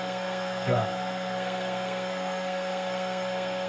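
Hot air gun running steadily: a constant blowing whir with a steady electric hum.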